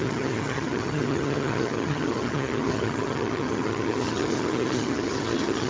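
Steady frying noise from a pan of onions and tomatoes cooking on the stove: a low rumble under an even hiss, with a faint click about two seconds in.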